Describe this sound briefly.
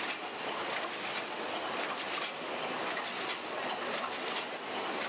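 ZSBJ-100 high-speed paper cup forming machine running at full speed: a steady, rapid mechanical clatter of many small clicks as its rotary mandrel turret forms cups without pause.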